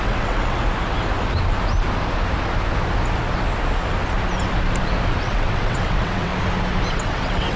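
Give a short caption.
Outdoor ambience: a steady rushing noise with a low rumble.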